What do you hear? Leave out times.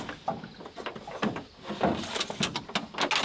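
Bamboo poles knocking and clattering irregularly as they are handled and fitted into a frame.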